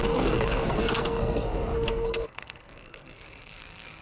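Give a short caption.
Car dashcam recording: steady road noise.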